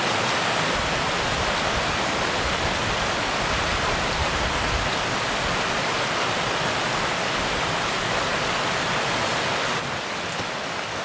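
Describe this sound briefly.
Steady rushing of a small, rocky mountain trout stream over boulders and riffles, running a little high after recent rain.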